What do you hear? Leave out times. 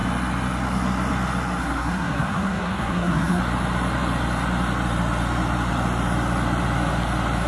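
JCB 3DX backhoe loader's diesel engine running as the machine pushes and levels soil with its front bucket, the engine note rising and falling as it works.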